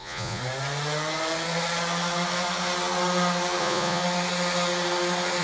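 Corded DeWalt random orbital sander starting up, its motor winding up in pitch for about a second and a half, then running steadily as its 60-grit pad sands a skim coat of Bondo body filler.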